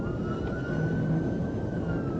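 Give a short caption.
Police car siren wailing in slow falling and rising sweeps.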